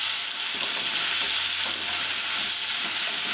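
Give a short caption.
Sliced pork and whole peeled potatoes sizzling as they fry in a pot, with frequent clacks and scrapes as wooden chopsticks and a wooden spatula stir them.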